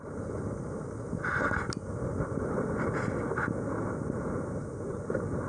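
Small boat at sea: steady running noise with water slapping against the hull in many small knocks, a louder rush about a second in and a sharp click just after.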